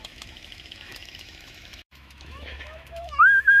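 A person whistling to call a dog: two short, loud whistles near the end, the first rising in pitch and the second held high.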